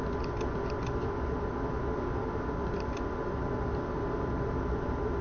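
Steady low hum and hiss of background noise with a thin steady high tone, and a few faint clicks of a computer mouse, in small clusters about half a second in, about two and a half seconds in and once about three and a half seconds in.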